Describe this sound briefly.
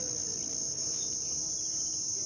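A loud, steady high-pitched insect chorus drones without a break, while a man speaks in short stretches underneath.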